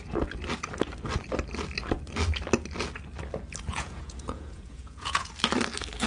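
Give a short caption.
Crispy fried chicken crunching as it is bitten and chewed close to the microphone: many quick crackling crunches.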